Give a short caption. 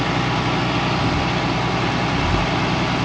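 Diesel engines of heavy earthmoving machinery running steadily.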